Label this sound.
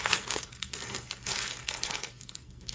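plastic bag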